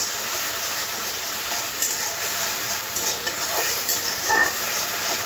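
Onion paste frying in hot oil in a metal kadai, sizzling steadily, while a metal spatula stirs it and scrapes and taps against the pan several times.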